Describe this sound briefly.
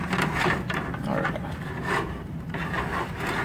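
Hard plastic toy parts rubbing, scraping and clicking as they are handled and plugged together, with a few sharp clicks among the rustle.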